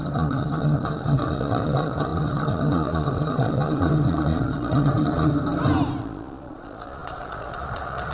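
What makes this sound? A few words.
drums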